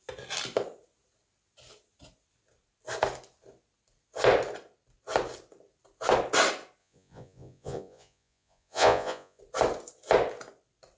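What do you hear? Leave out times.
Kitchen knife and crinkle cutter cutting peeled raw potatoes on a cutting board.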